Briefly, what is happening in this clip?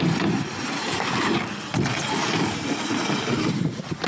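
BMX bike riding a mini ramp: tyres rolling across the ramp surface in repeated swelling passes, with sharp knocks from landings and a few brief squeaks.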